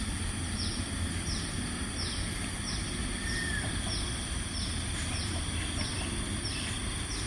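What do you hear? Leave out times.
Outdoor ambience: a steady low rumble and a high steady hiss.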